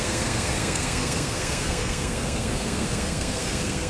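Steady road traffic noise: a low rumble from passing cars, with a faint engine hum in it.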